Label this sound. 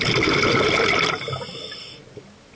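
scuba breathing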